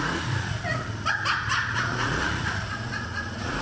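A child's four-wheeler (quad) running steadily with a low hum, with laughing over it.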